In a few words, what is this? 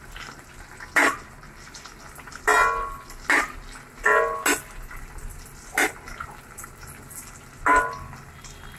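spatula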